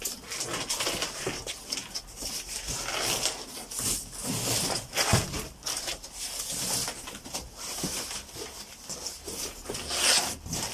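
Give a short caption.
Corrugated cardboard boxes and sheets being handled, moved and set in place: irregular rustling, scraping and soft knocks.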